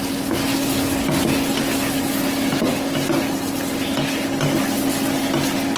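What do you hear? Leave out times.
Beef slices sizzling in a hot pan over high heat, over a steady low hum.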